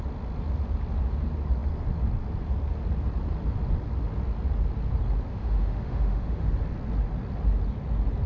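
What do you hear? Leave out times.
Riding noise on a bicycle-mounted camera: a steady low rumble of wind on the microphone and tyres rolling over stone paving.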